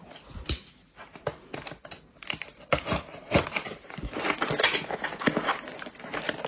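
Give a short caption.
Clear plastic parts bags crinkling and being torn open, with a few knocks of plastic LEGO Technic beams and pieces dropping on a wooden floor.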